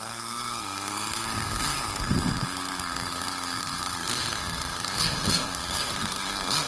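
A radio-controlled car's motor running steadily while the car sits still, its pitch dipping and rising briefly a couple of times. A few short sharp bursts of noise come near the end.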